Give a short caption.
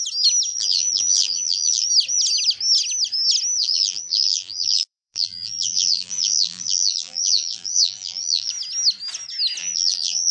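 Baby chicks peeping in a dense, continuous chorus of rapid, high, falling cheeps.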